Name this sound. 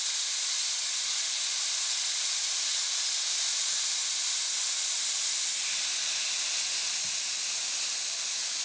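balloon inflator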